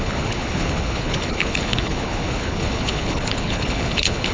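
Pine marten feeding at a wooden squirrel feeder: scattered small clicks and crackles of chewing and scrabbling over a steady hiss, with one sharp click about four seconds in.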